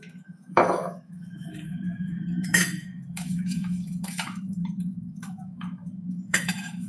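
Dishes and a disposable aluminium foil tray being handled on a kitchen table: a few sharp clinks and clatters, the loudest about half a second in and another about two and a half seconds in, over a steady low hum.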